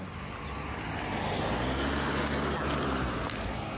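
A car passing by on the street, its engine and tyre noise swelling to a peak about two seconds in and then fading away.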